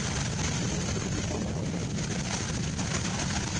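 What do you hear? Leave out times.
Floodwater spilling over low concrete weirs in a loud, steady rush, with wind buffeting the microphone.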